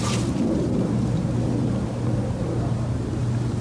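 A steady low hum with a rumble beneath it, and one brief hissing sound about a quarter of a second in.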